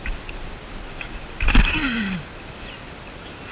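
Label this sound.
wind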